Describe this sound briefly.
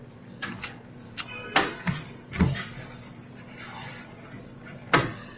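Irregular clicks, taps and rustles of hands sewing a hair weft onto a mesh wig cap close to the microphone: needle and thread pulled through, and fingers brushing the hair and cap.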